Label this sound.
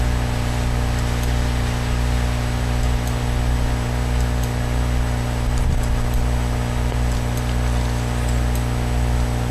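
hum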